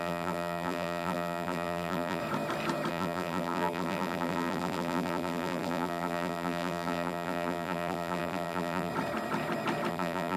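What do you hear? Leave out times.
RepRap 3D printer's stepper motors whining in several steady tones as the print head moves.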